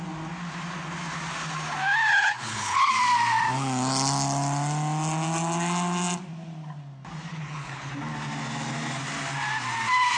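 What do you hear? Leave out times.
Rally cars' engines revving hard as they pass at speed, the pitch climbing and dropping again with each gear change, with short bursts of tyre squeal. The sound breaks off abruptly a few times as one car's pass gives way to the next.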